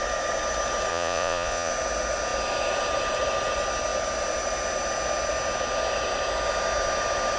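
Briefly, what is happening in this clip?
Stampin' Up! heat tool (craft heat gun) running steadily, a rushing blow with a steady whine, drying the damp ink and water on watercolor paper.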